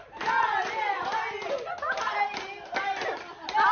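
A small group of people clapping their hands together in welcome, with excited voices calling out "welcome" over the claps.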